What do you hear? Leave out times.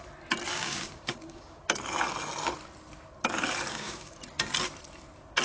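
Metal fire rake scraping glowing embers across the floor of a wood-fired clay oven, pushing them to the back.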